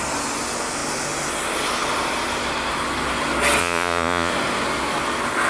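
Portable electric pressure washer running, its motor humming steadily under the hiss of the water jet spraying onto a car's bonnet and front. The spray noise swells about three and a half seconds in and again briefly near the end.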